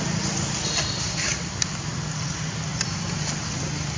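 Steady low rumble of background noise, with a few faint, brief high chirps over it.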